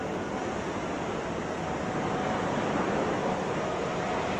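The four Rolls-Royce Trent 970 turbofans of an Airbus A380-841 on final approach with landing gear down: a steady jet roar with a faint high whine, growing a little louder near the end as the airliner comes closer.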